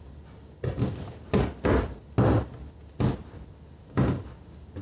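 About eight soft, irregular knocks and pats of hands and yeast-dough strands being laid and pressed onto a countertop while a bread braid is plaited.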